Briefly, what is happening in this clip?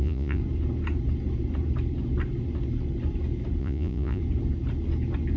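A person chewing food, with faint scattered mouth clicks, over a steady low hum.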